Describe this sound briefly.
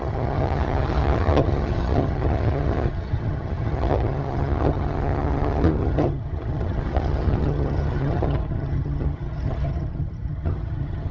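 Diesel engines of a crawler bulldozer and dump trucks running under load, a continuous deep machine noise that rises and falls unevenly.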